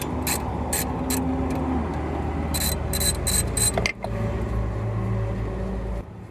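Socket ratchet clicking in short strokes as an alternator mounting bolt is loosened, over the steady low rumble of a running engine that drops away about five and a half seconds in.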